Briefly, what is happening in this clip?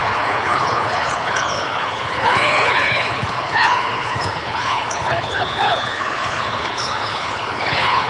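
Volleyball play in a large echoing hall: repeated sharp ball contacts and bounces on the court, with players and spectators calling out over a steady background hubbub.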